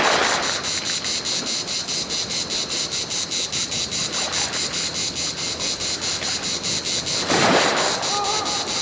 Marseille, France - Marseille Veyre - calanque - ambiance
Marseille
Parc National des Calanques de Marseille-Veyre
Ambiance
Provence-Alpes-Côte dAzur, France métropolitaine, France, 21 August 2021